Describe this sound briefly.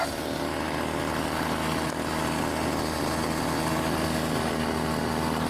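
Small 32cc two-stroke Craftsman string-trimmer engine, converted into a canoe outboard motor.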